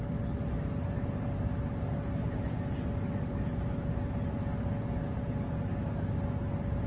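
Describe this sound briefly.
Inside a Great Western Railway Class 165 diesel multiple unit running at speed: a steady low rumble of engine, wheels and track, with a constant whine over it.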